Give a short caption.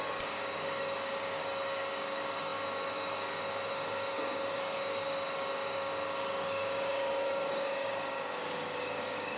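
Double decoiler's hydraulic power unit running with a steady hum made of many fixed tones.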